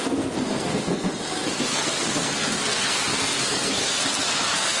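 Heavy rain, loud and steady, with a low rumble of thunder that is strongest in the first second or so and then fades away.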